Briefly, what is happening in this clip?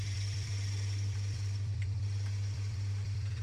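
Small bench drill press switched on, its motor running with a steady low hum while the bit bores lengthways through a wooden pen blank, with a few short scraping sounds from the cut.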